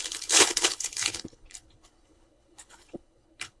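Foil wrapper of a 2021 Panini Certified football card pack being torn open and crinkled, loudest in the first second and a half, then a few faint rustles and a click as the pack is handled.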